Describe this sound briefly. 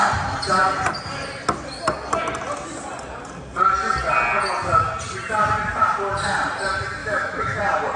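Basketballs bouncing on a hardwood gym floor in a steady string of short knocks during a game, with players and spectators shouting and talking at intervals, in a large gym hall.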